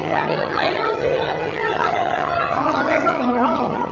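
Overlapping chatter of a group of adults and children talking at once, no one voice standing out.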